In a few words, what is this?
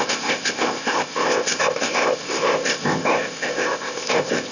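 marker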